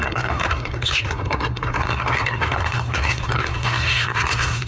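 Plastic foil pouch crinkling and crackling as hands press and squeeze it, working the cleaning liquid down into the grooming glove inside.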